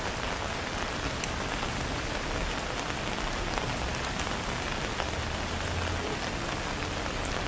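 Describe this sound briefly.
Steady heavy rain falling, a constant hiss dotted with the small hits of many separate drops.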